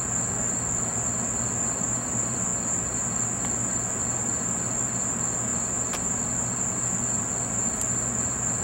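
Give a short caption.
Steady, high-pitched chorus of night insects trilling without a break.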